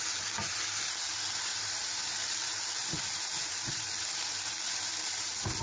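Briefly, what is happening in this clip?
Cooking oil heating in a nonstick frying pan, crackling faintly and growing louder.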